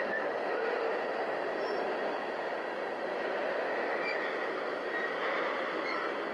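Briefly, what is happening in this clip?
Covered hopper grain cars of a freight train rolling slowly past: a steady wheel-on-rail rumble.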